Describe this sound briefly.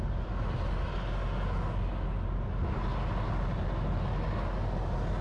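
Diesel truck engine idling: a loud, steady low rumble.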